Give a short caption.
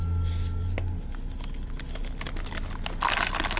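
Fingers crushing and crumbling pieces of reformed gym chalk.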